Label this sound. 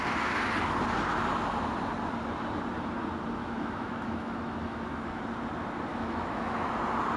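road traffic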